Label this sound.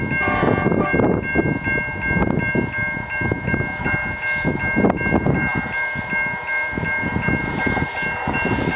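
freight train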